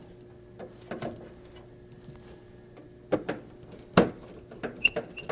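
Scattered clicks and knocks of a screwdriver and hands on the mounting screws and metal chassis of a jukebox amplifier as it is tightened in place. The sharpest knock comes about four seconds in and a few lighter clicks follow, over a faint steady hum.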